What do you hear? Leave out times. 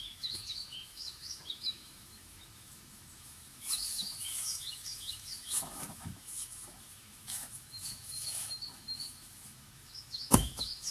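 A songbird singing runs of short, high chirping phrases, over quiet outdoor background.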